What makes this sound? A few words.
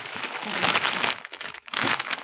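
plastic wrapper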